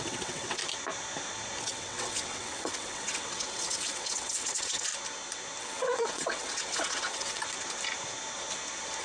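Light clicks, ticks and small metallic rattles of screws and hand tools being handled on a laptop repair bench, coming in scattered bunches that are busiest in the middle.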